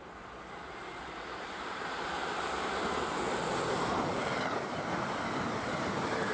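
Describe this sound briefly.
Amtrak Keystone train, Metroliner cab car leading, passing at speed on the near track.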